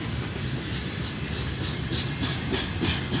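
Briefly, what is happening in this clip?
Freight train of open-top gondola wagons rolling past.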